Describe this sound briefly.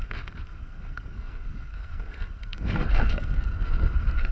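Mountain bike rolling fast downhill, with wind buffeting the camera microphone over a low rumble. Scattered clicks and rattles come from the bike and its tyres, first over a wooden boardwalk.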